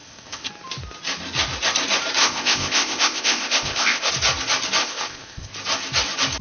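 Boiled beetroot rubbed up and down a stainless-steel box grater into a metal bowl: a quick, steady run of rasping shredding strokes that stops abruptly near the end.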